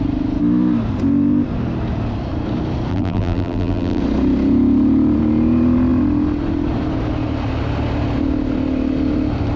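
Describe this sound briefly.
Single-cylinder four-stroke dirt bike engine running steadily while being ridden. Its pitch rises and falls a little several times as the throttle is worked.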